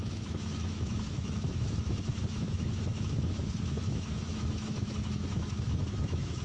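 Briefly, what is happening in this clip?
Steady engine and road rumble from inside a moving vehicle, even and unbroken.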